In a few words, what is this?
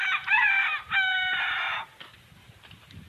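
rooster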